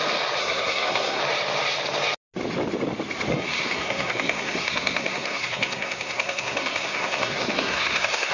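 Bell 47G helicopter flying overhead with a steady engine-and-rotor sound. After a sudden cut to a moment of silence about two and a half seconds in, a Bell 47G is heard close by near the ground, its two-bladed rotor beating rapidly over a high steady whine.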